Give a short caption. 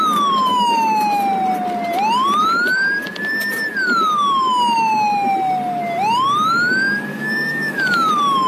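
Ambulance siren on a slow wail.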